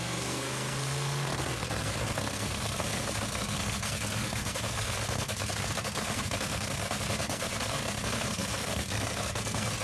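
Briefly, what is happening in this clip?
Top Fuel dragster's supercharged nitromethane V8 running in a warm-up. It starts smoother with its pitch rising slightly.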